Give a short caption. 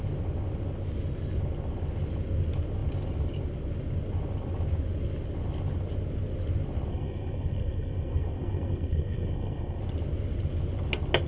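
Cabin cruiser's engine idling, a steady low rumble.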